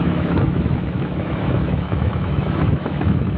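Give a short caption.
Motorcycle engine running steadily while riding, with wind buffeting the microphone.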